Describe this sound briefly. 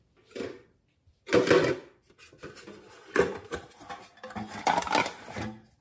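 Blue printed tin box handled up close.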